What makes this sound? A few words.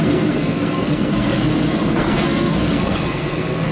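bus engine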